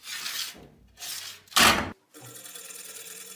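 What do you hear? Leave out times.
A small wire brush scrubbing a rusty steel cleaver blade under a wet white powder.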